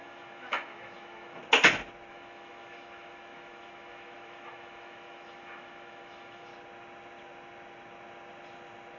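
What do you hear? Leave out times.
A steady electrical hum made of several even tones.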